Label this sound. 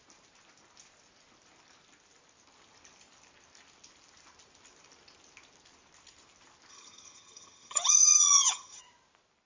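kitten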